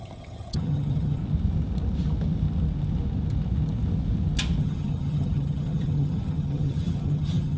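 Wood fire burning in a stove's firebox: a steady low rumble that starts suddenly about a second in, with one sharp crackle about halfway through.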